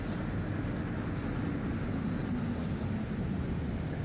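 Steady low rumble of city traffic, with a vehicle engine's low hum swelling and fading in the middle.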